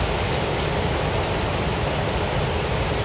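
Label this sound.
insect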